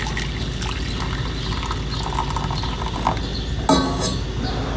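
Hot kahwa tea poured from a stainless steel mug into a steel saucepan, a steady splashing pour. About four seconds in comes one sharp metallic clink.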